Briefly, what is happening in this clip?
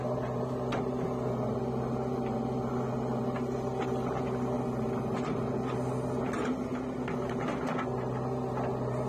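JCB 3DX backhoe loader's diesel engine running steadily under load as the backhoe arm digs and dumps soil, with scattered short knocks and clanks.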